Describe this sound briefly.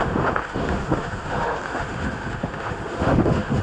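Wind buffeting the microphone of a camera on a moving mountain bike, over tyres crunching on loose rock and gravel and the bike rattling and knocking over bumps.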